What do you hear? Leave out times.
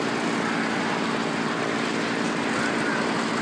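Radio-controlled car's motor running steadily.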